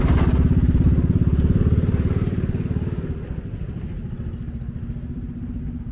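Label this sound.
engine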